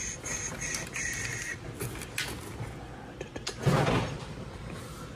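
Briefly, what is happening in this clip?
Toys and small items being handled and set down.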